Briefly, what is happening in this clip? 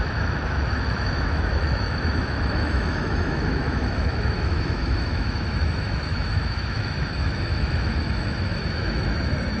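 Twin-engine jet airliner climbing overhead at altitude: a steady, distant low engine rumble.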